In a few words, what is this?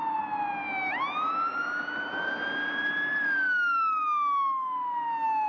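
siren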